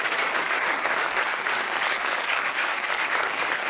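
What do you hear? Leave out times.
Audience applause: a brief hush.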